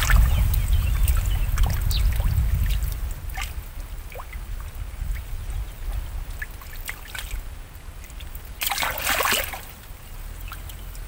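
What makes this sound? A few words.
mud splashing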